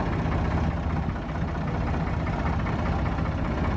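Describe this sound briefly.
Rough-terrain forklift's engine running steadily while it carries a pickup bed.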